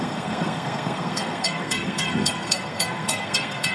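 Tail end of a Florida East Coast Railway train rolling past over the rails. From about a second in, a grade-crossing bell rings about four strikes a second as the crossing gates begin to rise.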